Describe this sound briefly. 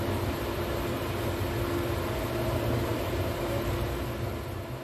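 Metal cookware clinking.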